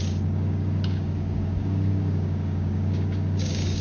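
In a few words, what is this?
motor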